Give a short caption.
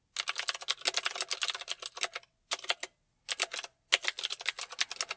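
Rapid typing on a computer keyboard: fast runs of key clicks broken by short pauses.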